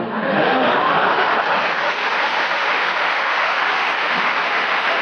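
Studio audience applauding, breaking out just after the start and holding steady, with some laughter mixed in.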